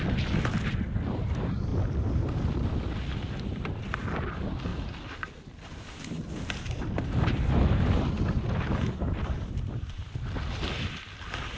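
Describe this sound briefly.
Wind buffeting the microphone of a camera carried by a downhill skier, with the hiss of skis sliding and turning through soft snow.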